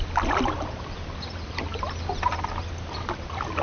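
Wooden canoe paddle dipping and being drawn through calm lake water, with water trickling and dripping off the blade.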